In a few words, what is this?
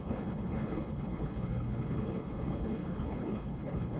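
hum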